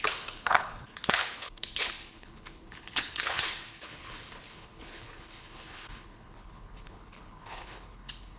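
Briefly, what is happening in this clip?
Irregular clicks, taps and knocks of tattoo gear being handled.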